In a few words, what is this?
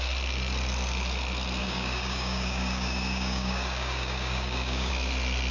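orbital polisher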